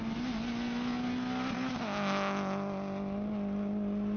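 Renault Clio II rally car's engine running hard at high revs through a corner; its pitch shifts down about two seconds in, then holds steady. A burst of hiss from the tyres throwing up loose gravel and dust comes at the same moment.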